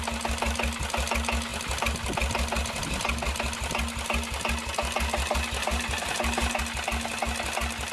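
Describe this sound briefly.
Deutz MAH711 single-cylinder diesel engine of a custom motorcycle catching after hand-cranking.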